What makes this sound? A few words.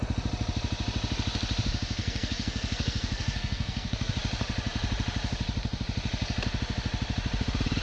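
motorcycle engine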